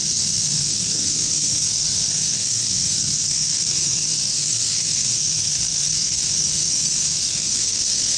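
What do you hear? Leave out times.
A steady, high-pitched chorus of cicadas, typical of a Japanese summer, holds without a break.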